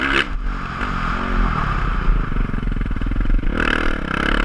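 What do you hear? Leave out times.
Motocross dirt bike engine heard from an onboard camera, revving up in repeated rising runs through the gears and dropping back as it is ridden around a dirt track. The engine note cuts out briefly a couple of times where the throttle is shut.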